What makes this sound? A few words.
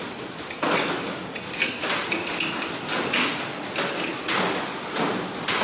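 metal tools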